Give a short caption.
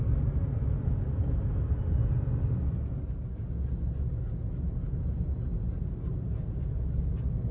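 Steady low rumble of a vehicle driving on a paved road, heard from inside the cabin: engine and tyre noise.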